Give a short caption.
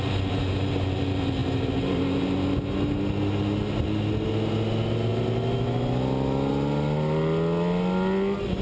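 Kawasaki ZX-10R sportbike's inline-four engine under hard acceleration.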